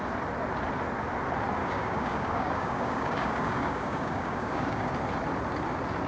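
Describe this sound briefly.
Steady city road-traffic noise: a continuous, even rumble of passing cars, buses and trucks with no single event standing out.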